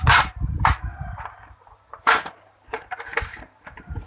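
Stiff clear plastic blister packaging being pried open and handled: a run of crackles and snaps, the sharpest single snap a little past two seconds in, then scattered lighter clicks.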